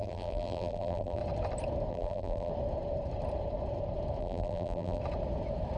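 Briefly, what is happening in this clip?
Riding a bicycle through city traffic: low rumble and wind on the microphone, with the bike rattling in sharp clicks over the pavement.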